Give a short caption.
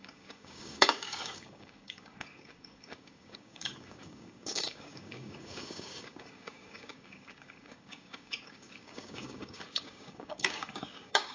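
Close-miked chewing of rice and seafood.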